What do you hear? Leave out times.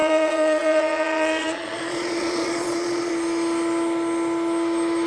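Table-mounted router spinning a groove-cutting bit while a board is fed through. The steady whine drops slightly in pitch under the cutting load.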